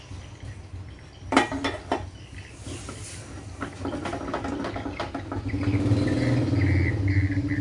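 Metal clanking as a piece of steel stock is set into a chop saw's steel vise, loudest about a second in. Then a rattling, clicking scrape as the vise screw is cranked tight, growing louder near the end. The saw is not running.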